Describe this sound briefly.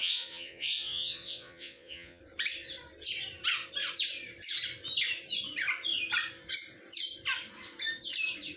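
Caged songbirds chirping and singing in rapid, overlapping phrases, among them a black-naped oriole kept as a trained singing bird. A steady high-pitched tone runs under the birdsong.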